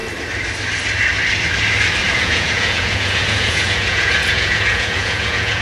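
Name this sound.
passenger train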